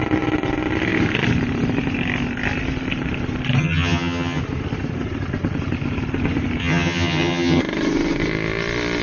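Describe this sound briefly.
ATV engines running and revving as the quads ride a rough dirt trail, the pitch rising and falling with the throttle.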